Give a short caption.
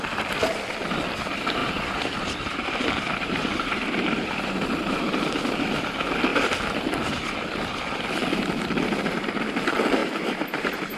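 Mountain bike ridden along a snowy trail: steady tyre noise on the snow, the bike clattering over bumps, and wind on the microphone.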